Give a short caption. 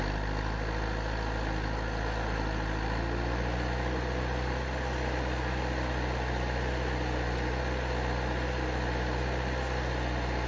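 A vehicle engine idling sound, a steady low drone with no change in speed, with a fainter higher hum that comes and goes.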